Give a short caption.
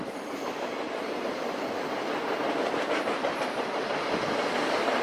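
A freight train of flatcars rolling past below.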